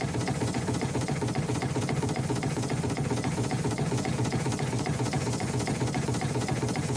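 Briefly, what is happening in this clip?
Steam launch's steam engine running steadily with a fast, even beat.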